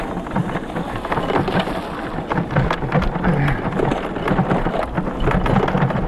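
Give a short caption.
Wind buffeting the microphone, with steady rattling and thumps from a Daymak e-bike riding over a bumpy grass trail.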